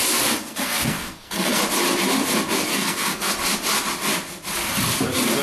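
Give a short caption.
A tile float rubbing and scraping over a dimpled plastic uncoupling membrane in quick repeated back-and-forth strokes, pressing the mat down into the thinset mortar beneath it.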